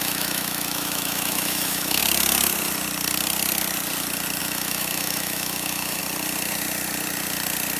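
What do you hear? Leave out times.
Single-cylinder 212cc ProPoint 7.5 hp engine on a homemade track sled running hard under load through deep snow.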